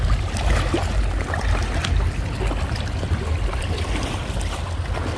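Wind rumbling on the microphone in uneven gusts, with scattered crunches of footsteps on loose rocks.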